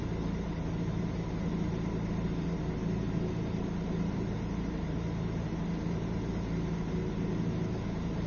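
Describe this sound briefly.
Mercedes-Benz OM 457 LA inline-six diesel of an O-500MDA articulated bus idling steadily.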